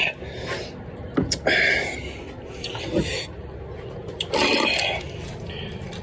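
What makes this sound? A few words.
belch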